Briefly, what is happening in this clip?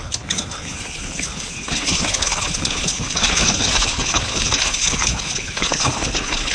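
Mountain bike descending a dirt singletrack: tyres rolling over loose dirt and leaves, with many small rattles and knocks from the bike.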